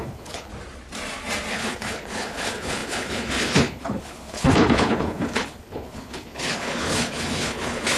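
A large cardboard box being cut and pulled apart, with steady scraping and rustling of the cardboard and a sharp knock about halfway through and another near the end.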